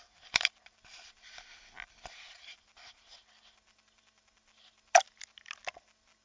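Water splashing and lapping close to the microphone, with a sharp knock about half a second in and another about four and a half seconds in, and a crackling patter between them.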